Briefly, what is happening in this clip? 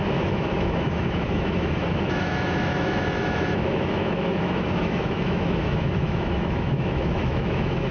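Car cabin noise while driving slowly on a snowy road.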